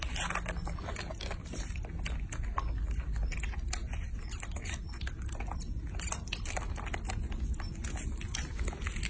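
Baby macaques sucking and smacking at the spout of a plastic squeeze pouch of candy: a run of irregular small wet clicks and smacks.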